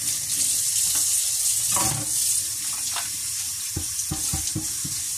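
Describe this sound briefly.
Kitchen tap running into a stainless-steel sink while something is rinsed under it, with scattered clinks and knocks.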